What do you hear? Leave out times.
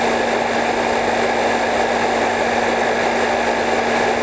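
Handheld hair dryer with a concentrator nozzle running on its cold setting, a loud steady blow with a constant motor hum.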